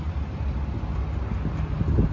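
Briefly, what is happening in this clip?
Modified Nissan Skyline's engine idling with a steady low rumble.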